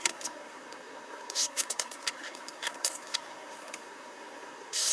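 Scattered light clicks, scrapes and rustles of fabric and cutting tools being handled on a cutting mat, coming in several short clusters over a faint steady tone.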